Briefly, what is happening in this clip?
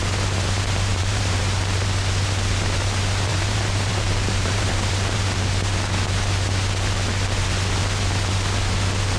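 Steady hiss and low hum of an old 1940 film soundtrack, with a few faint clicks.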